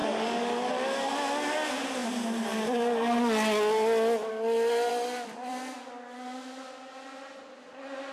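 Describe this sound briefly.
Open sports-prototype hill-climb race car at full throttle, its engine rising and falling in pitch through gear changes as it comes through a bend.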